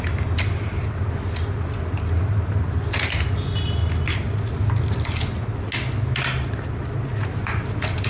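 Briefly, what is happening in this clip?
Hot Wheels toy car blister pack of cardboard and plastic being torn and pried open by hand: scattered sharp clicks and crackles, over a steady low hum.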